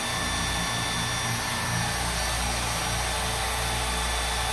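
Power drill running steadily under load as it bores a handle hole through a wooden jig into a kitchen cabinet door. The drill bit is worn blunt, 'absolutely knackered'.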